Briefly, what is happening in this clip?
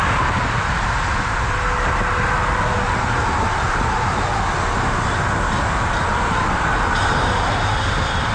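Steady highway traffic noise from cars and trucks crossing the bridge, a continuous rush with a strong low rumble underneath and no breaks.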